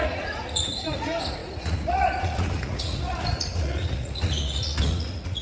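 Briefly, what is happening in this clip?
Basketball being dribbled on a hardwood gym floor, with repeated thumps, under players and spectators calling out, all echoing in a large gym.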